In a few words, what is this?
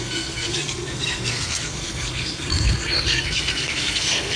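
birds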